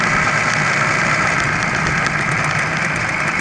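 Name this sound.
moped engine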